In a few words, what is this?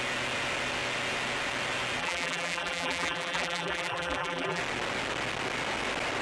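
ultralight aircraft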